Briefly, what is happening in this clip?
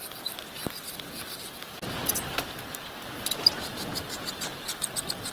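A 1/2" x 32 thread being cut by hand with a tap in a cast iron cylinder block.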